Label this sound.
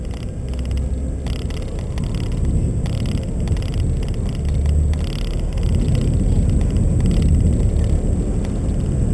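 car engine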